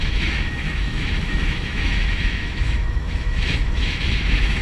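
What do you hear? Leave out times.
Wind buffeting the microphone of a camera on a moving motorcycle, with the bike's engine running steadily underneath at cruising speed.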